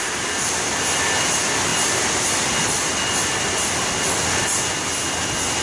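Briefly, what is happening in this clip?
US Bottlers PF-24 rotary filler and MC-12 capper running, bottles carried round the turret and star wheels: a steady mechanical din with a quick, regular ticking over it.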